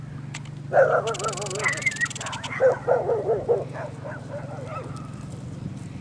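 Animal calls: a run of loud, wavering cries from about a second in until about three and a half seconds in, with fainter ones near the end, over a steady low hum.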